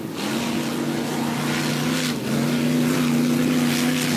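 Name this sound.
vehicle engine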